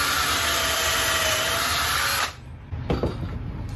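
Cordless drill running steadily as it bores a pocket hole through a plywood cabinet board held in a pocket-hole jig, then cutting off sharply about two and a half seconds in. A short knock follows about half a second later.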